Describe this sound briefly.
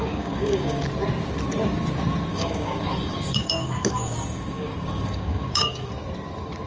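Eating by hand from a ceramic plate.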